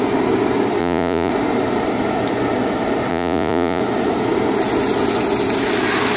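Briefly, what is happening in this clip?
Steady, loud stovetop cooking noise: a pot of coconut milk sizzling and being stirred, over a constant fan-like hum.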